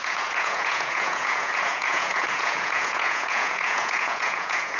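Audience applauding: dense clapping from many hands, tailing off near the end.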